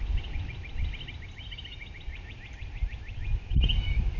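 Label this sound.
songbird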